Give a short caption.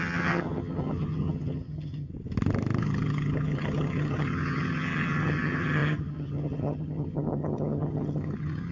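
Small pit bike engine running as the bike rides around, revving up and easing off again and again.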